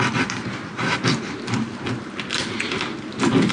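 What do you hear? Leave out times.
Kitchen knife trimming the fins off a sea bass fillet on a plastic chopping board: a run of small irregular clicks and scrapes as the blade cuts and meets the board.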